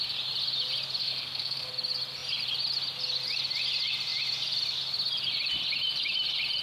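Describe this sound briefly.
Field ambience: a steady, high-pitched pulsing chorus of calling insects or frogs.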